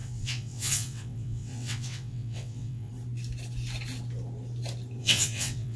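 A plastic water bottle is handled, giving scattered crinkles and clicks, with the loudest pair near the end, over a steady low hum.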